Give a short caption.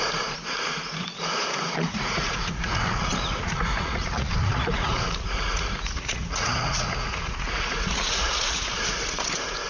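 Mountain bike being ridden along a dirt trail: wind buffeting the camera's microphone, tyres rolling over dirt and leaf litter, and the bike rattling over bumps.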